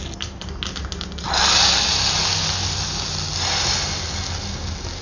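Mustard seeds and urad dal crackling in hot coconut oil in a small tempering pan. About one and a half seconds in, a sudden loud sizzle as the hot tempering is poured into the cucumber and moong dal kootu, slowly dying away over the next two seconds.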